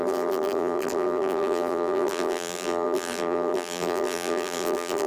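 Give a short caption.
Industrial sewing machine's motor humming steadily while the broken needle is being replaced.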